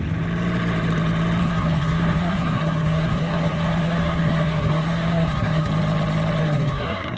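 RevX weight-shift trike's engine idling steadily with its propeller turning, then shut off about six and a half seconds in, dying away to quiet.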